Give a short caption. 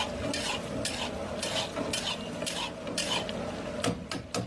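A spoon stirring and scraping mutton karahi round the pan while the masala sizzles as it fries down (bhuna), with frequent irregular scrapes and knocks against the pan.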